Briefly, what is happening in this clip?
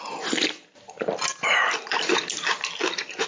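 Close-miked eating sounds: a person rapidly chewing and slurping spicy ramen noodles, wet smacking and clicking.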